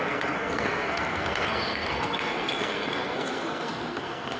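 Sparse, irregular sharp clicks of table tennis balls bouncing on tables and striking bats around a large, echoing hall, with a few short high squeaks among them.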